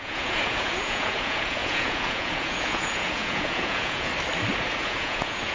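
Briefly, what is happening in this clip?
Shallow, rocky river flowing over stones: a steady, loud rush of water.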